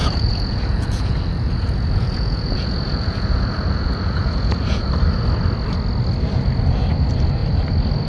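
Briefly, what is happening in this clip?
Night chorus of frogs and insects: a steady high-pitched call that never stops.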